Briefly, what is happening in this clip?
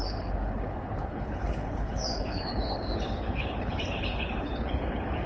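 Small birds calling.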